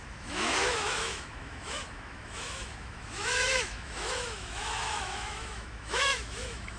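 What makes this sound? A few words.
racing drone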